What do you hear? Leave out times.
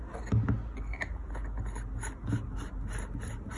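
Hands handling an Angénieux 28 mm camera lens.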